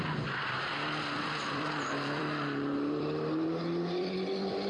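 Mitsubishi Lancer Evo V rally car's turbocharged 2.0-litre four-cylinder engine running hard. The note drops near the start, then rises steadily as the car accelerates away.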